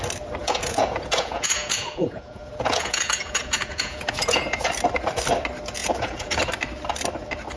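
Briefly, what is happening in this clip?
A hand ratchet clicking in short, repeated runs as it turns the screw of a ball joint press on a steering knuckle, working a ball joint through its bore.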